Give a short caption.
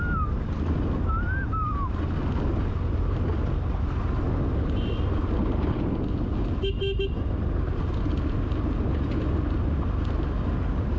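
Motorcycle engine running, with wind and tyre noise over a rough gravel road.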